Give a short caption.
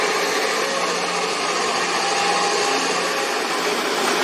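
JCB tracked excavator's diesel engine running steadily under working load as it digs, a constant drone with a few fixed tones over a noisy hiss.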